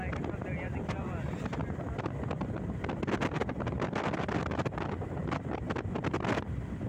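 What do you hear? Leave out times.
Wind buffeting the microphone of a moving motorcycle, a loud, steady rush with irregular gusty thumps, over the motorcycle's engine and road noise.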